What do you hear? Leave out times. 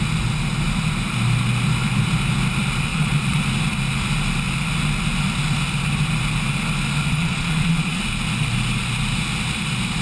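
Lancia Delta Integrale Evo's turbocharged four-cylinder engine running at speed, with wind rushing over the bonnet-mounted camera; the engine note shifts in steps a few times.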